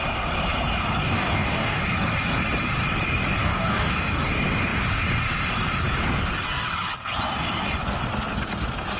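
Arrma Mojave RC desert truck driving hard across grass and dirt, its electric motor and drivetrain running under load with a steady rush of noise, heard from a camera inside the truck's body. It eases off about three-quarters of the way through and slows toward a stop near the end.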